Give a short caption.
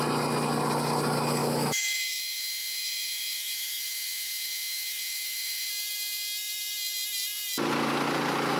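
Woodland Mills HM122 portable bandsaw mill running, its engine driving the blade through a log.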